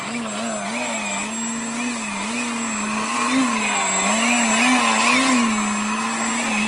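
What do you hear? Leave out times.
Electric motor and propeller of a foam RC aerobatic plane hovering nose-up, a steady buzzing hum whose pitch wavers up and down as the throttle is worked. It grows louder as the plane hangs close by.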